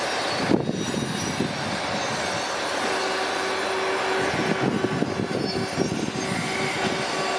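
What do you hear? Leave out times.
Steel train wheels squealing against the rails over the steady rumble of a train moving through the station yard.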